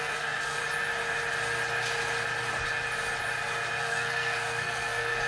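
Homemade sawmill's carriage drive running steadily as it feeds the cant forward toward the saw blade: an even mechanical hum with a constant whine.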